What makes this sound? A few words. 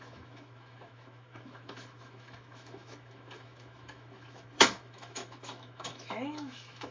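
die-cutting machine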